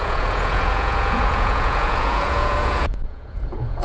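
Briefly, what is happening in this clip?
A heavy-equipment engine running steadily, with a couple of brief rising whines and a few knocks and clanks as gear is moved about.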